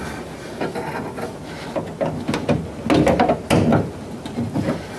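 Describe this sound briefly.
Irregular metallic clicks and light scrapes of a small angled pick working the spring-loaded retaining clip off the back of a Honda Civic's driver door lock cylinder.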